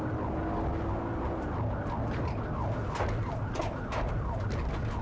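Police car siren wailing in rapid repeating sweeps (yelp), clearest in the second half, over the steady rumble of a car driving fast in pursuit, with scattered sharp clicks.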